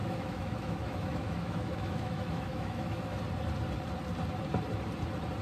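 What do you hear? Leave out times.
Steady whirring hum of a kitchen fan running, with two even tones in it, over a pan of adobo simmering on the cooktop.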